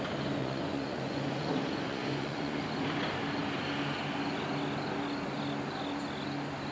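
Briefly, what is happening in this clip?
Norfolk Southern intermodal freight train rolling past with a steady rumble of steel wheels on rail.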